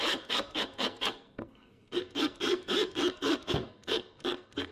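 Cordless drill-driver driving screws through a thin metal strip into a wooden hive box. It makes a rapid, even clatter of about six strokes a second, in two runs with a short pause after about a second and a half.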